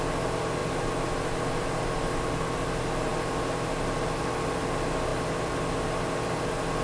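Steady droning hum with several held tones, unchanging and without breaks.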